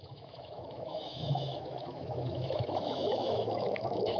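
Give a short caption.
Scuba diver's regulator breathing heard underwater: exhaled bubbles gurgling, with short hissing inhalations between breaths.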